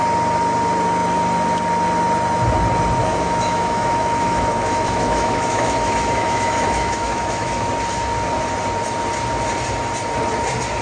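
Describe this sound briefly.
Rotary log debarking machine running: electric motors and gearboxes give a steady whine.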